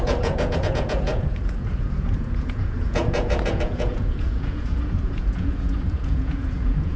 marina, Novigrad, Croatia - drawbridge, squeaks, at night
night ambience at the marina